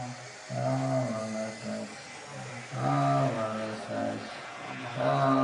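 A low voice in a live vocal performance, drawing out long held tones about a second each, three times with short gaps between.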